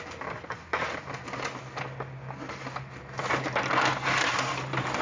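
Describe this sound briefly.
Light rustling and ticking of picture-hanging wire being twisted around itself by hand against a frame's paper backing.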